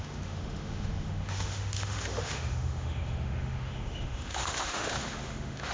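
Boat motor running with a steady low hum while water sloshes and splashes against the hull in short rushes, the strongest about two seconds and five seconds in.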